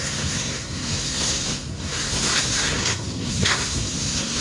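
Tall grass and brush rustling and crackling as a bicycle is dragged out through it, with a couple of brief knocks about two and a half seconds in.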